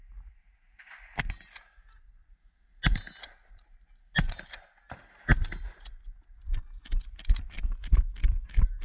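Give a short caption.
Shotgun fired at steel targets with 00 buckshot.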